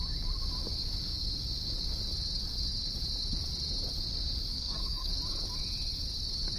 Morning in the mountains, birds sound, Cicadas sound
Puli Township, 水上巷28號